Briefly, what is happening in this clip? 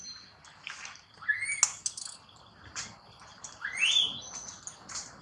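High-pitched animal calls.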